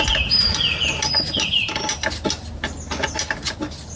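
Steel K-Jetronic fuel injection lines and their union fittings being worked into place by hand on a Mercedes M117 V8. A run of short squeaks, each falling in pitch, about three a second, stops about two seconds in, followed by scattered light metallic clicks.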